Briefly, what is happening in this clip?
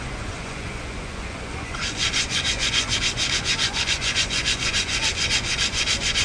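Hand sanding of a canoe hull with a sanding block: rapid, even back-and-forth rasping strokes.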